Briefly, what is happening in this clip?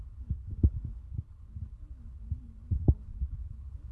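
Low rumble with a handful of soft, irregular knocks: handling noise on a phone's microphone while it screen-records.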